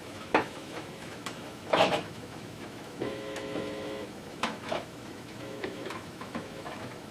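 Scattered clicks and knocks of cables and plugs being handled at the back of a desktop computer, with a faint buzzing tone that comes and goes a few times in the second half.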